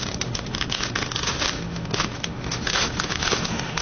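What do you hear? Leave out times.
Foil wrapper of a Magic: The Gathering booster pack crinkling and crackling irregularly as it is torn open by hand and the cards are pulled out.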